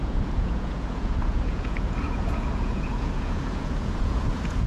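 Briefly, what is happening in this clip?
Wind buffeting the microphone in low rumbling gusts.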